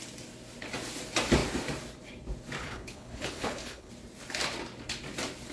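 Off-camera household handling noises: scattered knocks and rustles, with a louder thump about one and a half seconds in.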